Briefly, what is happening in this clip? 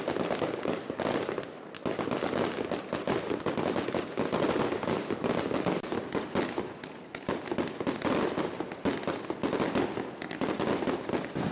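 Fireworks display: a rapid barrage of shell bursts and crackling.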